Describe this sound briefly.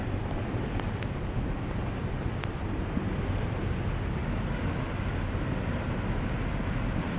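Autorack freight cars rolling past on the rails in a steady rumble, with wind buffeting the microphone and a few sharp clicks.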